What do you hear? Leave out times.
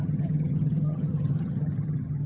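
A motor vehicle's engine running close by.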